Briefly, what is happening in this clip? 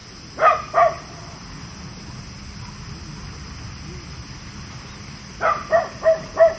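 A dog barking in short barks.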